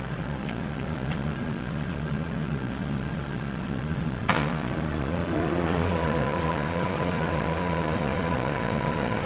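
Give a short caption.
Dean Smith & Grace Type 21 heavy-duty gap-bed lathe running with its carriage on power feed: a steady hum from the gear train with a constant whine.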